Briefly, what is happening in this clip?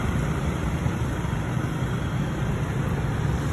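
Road traffic noise from passing cars and motor scooters, a steady low rumble with no single event standing out, heard from a bicycle riding alongside.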